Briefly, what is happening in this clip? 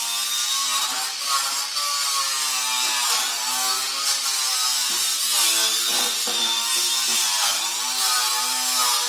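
Handheld electric power tool running against a metal ammunition box, its pitch wavering as it bears on the metal.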